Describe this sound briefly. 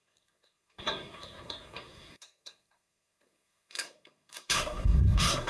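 Ratchet wrench clicking in quick strokes as the nuts holding a brake backplate to the axle casing are tightened, with low knocks from the metal parts being handled. Before that, about half the time, only a few faint clicks.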